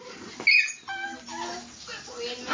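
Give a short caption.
Small dog barking repeatedly, short sharp barks in quick runs of two to four, with a young child's voice between them.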